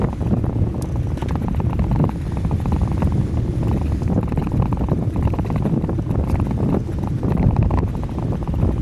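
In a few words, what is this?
wind noise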